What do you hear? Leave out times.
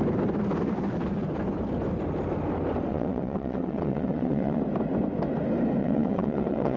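Steam locomotive working hard with a train as it approaches and passes, its exhaust beats coming in a regular chuff.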